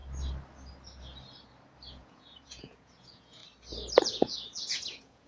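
Small birds chirping in many short high notes, busier and louder about four seconds in, where a couple of short sharp sounds also stand out.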